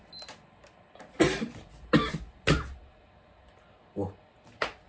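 A young man coughing: three loud coughs about two-thirds of a second apart, then two fainter ones.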